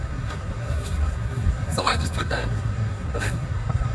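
Steady low rumble of a car in motion, heard from inside the cabin, with a short burst of a voice about two seconds in.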